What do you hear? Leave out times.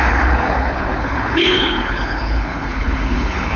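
City street traffic: vehicles pass one after another, each swelling and fading, over a steady low rumble.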